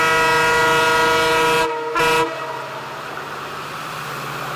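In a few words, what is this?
train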